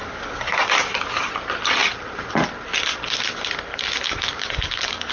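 Cardboard and plastic packaging of a Ty Mini Boos blind box crinkling and rustling as it is opened by hand, pink plastic bag crumpled between the fingers. A dull thump right at the start.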